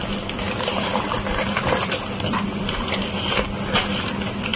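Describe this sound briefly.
White packing paper crinkling and rustling in irregular, crackly handfuls as it is pulled and peeled off a potted cactus.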